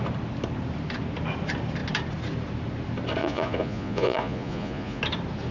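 A few scattered sharp metallic clicks and taps of bolts being fitted by hand through a wheel spacer to hold a brake disc on the hub, the loudest a little past halfway.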